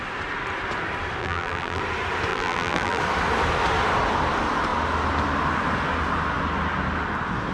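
A passing vehicle's rumble, swelling to its loudest about three and a half seconds in and then fading, with a low steady hum under it.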